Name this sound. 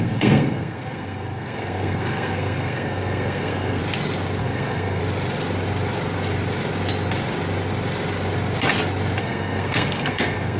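hammer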